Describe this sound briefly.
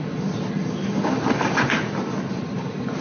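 Foam packing peanuts rustling and shifting in a cardboard box as a small animal burrows and thrashes through them.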